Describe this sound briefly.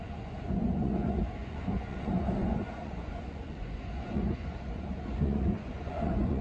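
JR 313 series electric train running through a tunnel, heard from inside the cab: a continuous rumble of wheels on rail that swells and eases unevenly, with a steady ring in the mid range.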